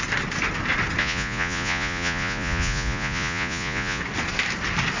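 Heavy downpour drumming on corrugated plastic roof sheets, a dense, even patter of countless small hits.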